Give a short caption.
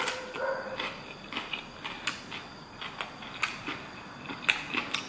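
Close chewing of crunchy salad, with many small sharp clicks of mouth and teeth and light taps of a plastic fork on a foam food box.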